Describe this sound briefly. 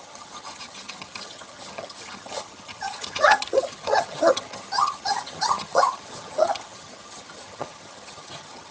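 Three-week-old golden retriever puppies whimpering and squeaking.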